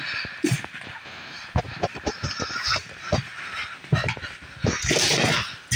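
Footsteps and debris shifting underfoot on a cluttered trailer floor: scattered light knocks, clicks and creaks, with a louder rustling rush about five seconds in.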